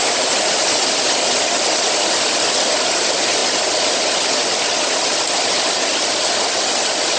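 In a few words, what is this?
rain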